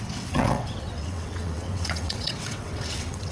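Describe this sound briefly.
Lemon juice dripping into olive oil in a mini-chopper bowl as lemon halves are squeezed by hand.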